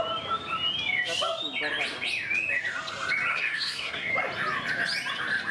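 Caged songbirds singing at once, a white-rumped shama among them: a dense, unbroken chorus of whistles, quick rising and falling glides and trills.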